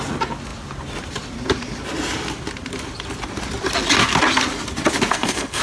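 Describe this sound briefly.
Cardboard box flaps being opened and a styrofoam packing block pulled out.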